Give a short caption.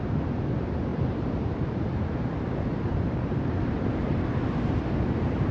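Surf breaking and washing up on a sandy beach in a steady, continuous wash of waves.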